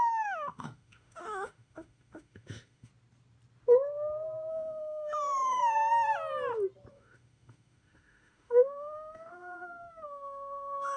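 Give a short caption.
Boxer puppy howling along with a woman's howls.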